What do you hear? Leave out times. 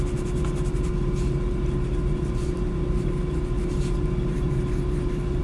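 Graphite lead scratching and rubbing on sketchbook paper in patches of short shading strokes, over a steady background hum.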